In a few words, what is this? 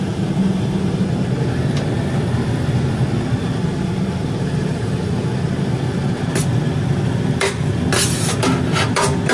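ladle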